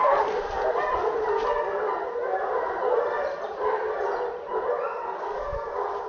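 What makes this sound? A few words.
dog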